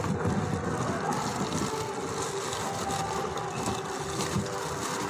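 Clear plastic crinkling and rubbing right against the microphone as the phone shifts inside a transparent plastic folder, with one sharper tap near the end, over a steady background hum.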